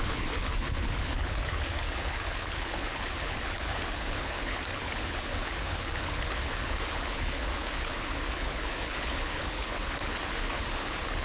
Walking Festival of Sound
13 October 2019
Beech Trees, rain. Walking underneath trees. Inside a hollow tree. aeroplane overhead.
North East England, England, United Kingdom, 13 October 2019, 15:20